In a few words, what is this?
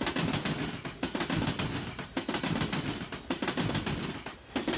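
freight train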